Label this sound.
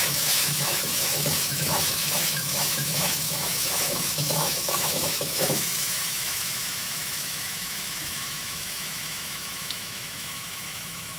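wok sizzle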